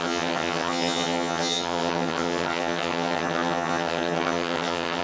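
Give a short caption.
Railway coaches running along the track, with steady wheel and rail noise and clatter over the rail joints.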